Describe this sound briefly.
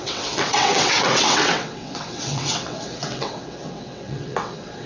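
Plastic ladle scraping and scooping thick soap paste in a plastic bowl.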